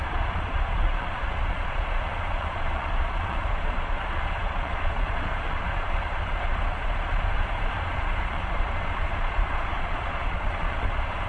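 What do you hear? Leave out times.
Passenger train running at speed: a steady rumble and rush of wheels on the rails, even throughout, without distinct rail-joint clicks.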